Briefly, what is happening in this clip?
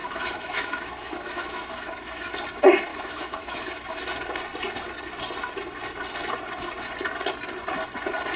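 A litter of puppies eating dry kibble from a shared pan: a steady jumble of crunching, chewing and small clicks.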